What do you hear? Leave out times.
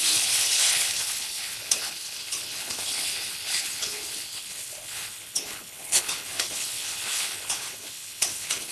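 Grated beetroot and coconut sizzling in a stainless steel pan while a spatula stirs and scrapes through it, with irregular sharp clicks of the spatula against the pan over a steady frying hiss.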